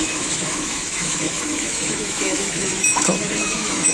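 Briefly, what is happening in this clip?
Cow being milked by hand: milk streams squirting into a steel bucket.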